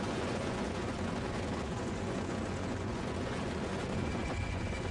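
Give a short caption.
Military helicopter in flight, heard from inside the cabin with the door open: loud, steady rotor and turbine noise mixed with rushing air.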